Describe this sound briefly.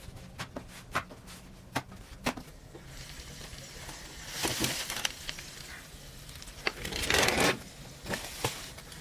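Cooking and food-handling sounds: scattered small clicks and knocks.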